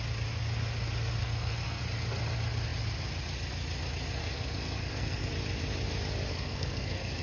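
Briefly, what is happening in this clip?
Hyundai dump truck's diesel engine running steadily while the truck tips its bed to dump a load of soil.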